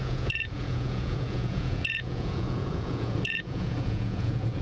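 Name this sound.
radar detector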